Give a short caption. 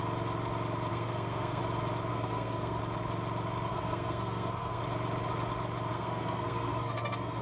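Aprilia Tuono V4R's V4 engine running under way, heard from the rider's seat with wind rush.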